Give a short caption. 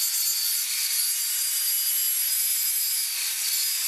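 Handheld electric angle grinder cutting into steel: a high motor whine over a rough grinding rasp from the disc biting the metal.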